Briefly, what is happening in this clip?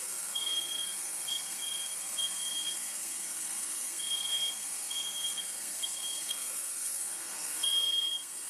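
Oxy-acetylene torch flame hissing steadily on a copper pipe joint being brazed with 15% silver solder.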